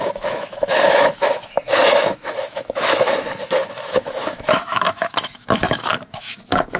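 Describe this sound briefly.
Blue plastic compression pipe fittings handled and fitted together onto a black threaded plastic elbow: irregular clicks, knocks and scraping of plastic parts against each other.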